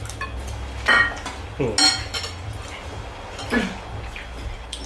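Metal forks and spoons clinking against ceramic plates and bowls while eating, with two sharp ringing clinks about a second and two seconds in and a few lighter taps.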